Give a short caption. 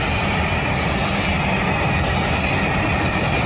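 CSX freight train approaching and passing on the rails.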